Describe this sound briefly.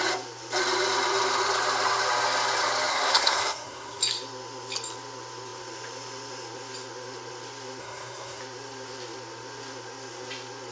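Hardinge Omniturn CNC lathe running through a cycle: a steady machine hum with a wavering drone and light ticking.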